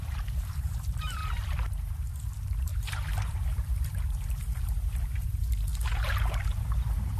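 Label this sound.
water lapping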